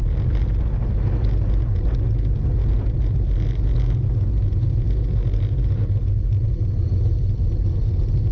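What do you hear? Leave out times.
Wind rushing over the microphone on a fast bicycle descent of a mountain pass, a loud steady low rumble.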